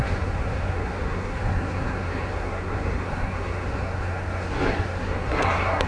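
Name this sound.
hum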